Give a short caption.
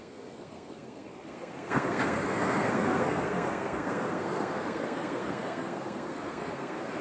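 Sea surf breaking on a sandy beach.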